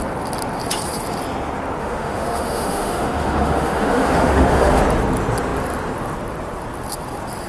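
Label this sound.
traffic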